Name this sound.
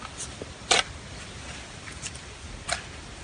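slime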